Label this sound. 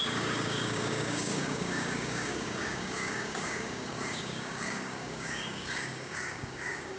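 street traffic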